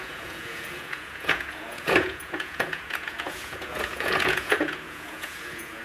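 A string of light clicks and knocks from a steel mixer-grinder jar and its plastic clip-on lid being handled and fitted before grinding, with a brief rattly cluster about three and a half seconds in; the motor is not running.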